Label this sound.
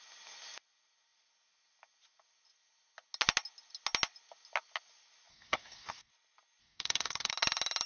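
hiss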